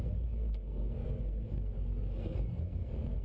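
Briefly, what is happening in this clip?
Lotus Exige Cup 260's supercharged four-cylinder engine running steadily at low revs, heard from inside the cabin, with no revving.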